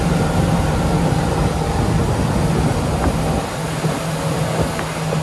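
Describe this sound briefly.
Mercury Pro XS 4.6-litre V8 outboard running hard with the boat up on the plane, a steady engine drone over the rush of water.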